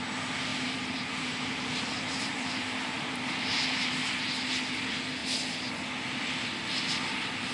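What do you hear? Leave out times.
John Deere S680 track combine running as it harvests soybeans: a steady engine drone with a constant low hum under a thick rushing hiss from the header and threshing.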